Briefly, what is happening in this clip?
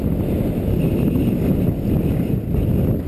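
Wind buffeting a skier's point-of-view camera microphone at speed downhill.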